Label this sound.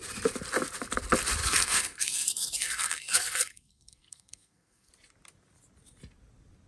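paper packaging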